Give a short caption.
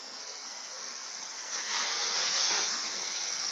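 Hurricane-driven storm surf breaking and washing over a rocky shore.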